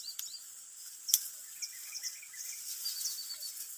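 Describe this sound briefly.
Dry hill-rice stalks rustling and snapping softly as the ripe panicles are gathered and cut off by hand, in several short bursts. A steady high insect drone runs beneath, with a few short bird chirp series.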